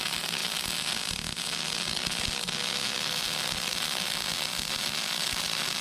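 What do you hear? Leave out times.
Lincoln Power MIG 260 welding a bead with .035 solid wire under argon/CO2 shielding gas on quarter-inch steel at 21 volts and 370 inches per minute wire speed.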